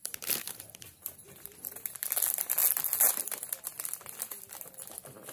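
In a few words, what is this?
chip bag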